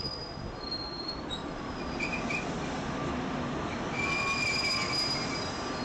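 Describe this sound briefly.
Renfe class 269 electric locomotive rolling slowly past at close range while shunting, with a steady running rumble and hum.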